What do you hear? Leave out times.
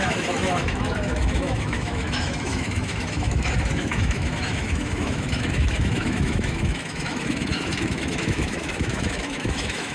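Outdoor ambience heard while cycling.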